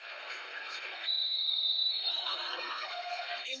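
A referee's whistle blows one steady, high blast about a second in, the signal for the penalty kick to be taken, over steady stadium background noise with distant voices.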